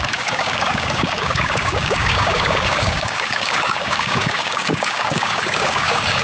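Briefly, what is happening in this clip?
Water trickling and splashing as a metal mess tin is scrubbed and rinsed by hand, with a few light knocks of the tin.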